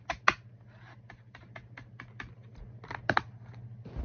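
A quick run of light clicks, about six a second, like typing or clicking, with two louder clicks, one about half a second in and one near the end. A steady low hum runs beneath them.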